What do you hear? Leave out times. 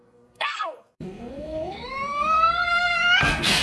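A domestic cat meowing: first a short meow falling in pitch.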